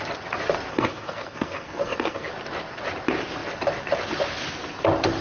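Wooden spatula scraping and knocking against a nonstick wok while stirring sugar melting into caramel, with sharp taps scattered through, the loudest about three seconds in.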